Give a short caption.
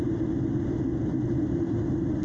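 Jet airliner cabin noise heard from a window seat: a loud, steady drone of the engines and rushing air.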